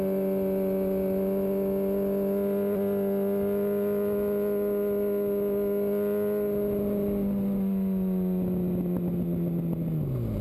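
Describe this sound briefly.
2005 Yamaha R1 inline-four sport-bike engine running hard at high revs under way on a racetrack, heard close up from the tail.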